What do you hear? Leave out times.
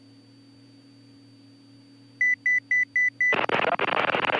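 Cessna 206 Stationair's engine and propeller drone, faint, low and steady as heard through the cockpit audio.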